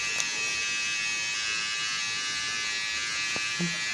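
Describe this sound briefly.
Electric hair clippers running with a steady buzz as they trim hair along a man's jaw and chin, with a few faint clicks.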